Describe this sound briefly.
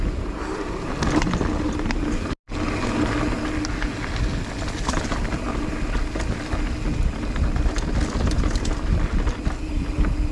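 Transition mountain bike descending a dirt singletrack: tyres rolling over dirt, roots and leaves, with the frame and parts rattling and knocking over bumps and wind buffeting the handlebar-mounted GoPro microphone.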